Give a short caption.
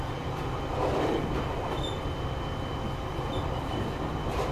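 Running sound of a JR East E721 series electric train heard from inside the car: a steady rumble of wheels on rail, a faint steady high tone, and a few brief clacks over rail joints.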